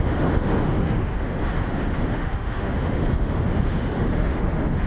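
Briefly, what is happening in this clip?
Wind buffeting an action camera's microphone as a mountain bike rides fast along a dirt trail, over a steady rumble with small rattles from the bike and tyres on the rough ground.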